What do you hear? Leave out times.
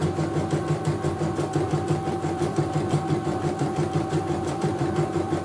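CNY E900 computerised embroidery machine stitching a test design, its needle running in rapid, even strokes while the hoop is moved under it.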